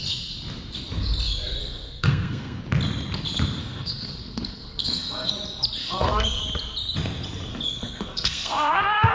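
Basketball bouncing and sneakers squeaking on a hardwood gym floor during a game, echoing in the hall. Players shout around six and a half seconds in and again near the end.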